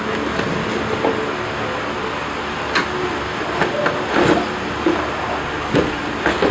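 Scattered light knocks, taps and scrapes of cardboard and plastic as toy doll house parts are handled inside their cardboard box, over a steady faint hiss.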